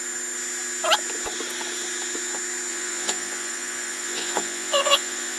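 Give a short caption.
Scattered sharp clicks and snaps of hand work on a circuit board: side cutters snipping off component leads and tools tapping the PCB. Under them runs a steady electrical hum.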